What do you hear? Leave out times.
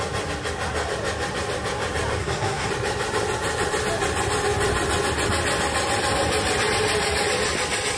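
Miniature railway locomotive hauling a passenger train, running with a quick, even beat that grows steadily louder as it approaches and passes close by.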